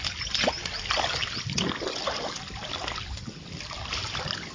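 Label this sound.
water splashing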